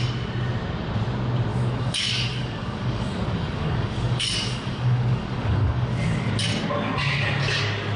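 Metal weight plates clinking on a loaded barbell during deadlift reps: four sharp ringing clinks about two seconds apart, then a few softer clinks near the end as the bar comes down, over a steady low hum.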